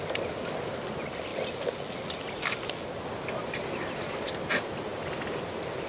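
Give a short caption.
Forest ambience.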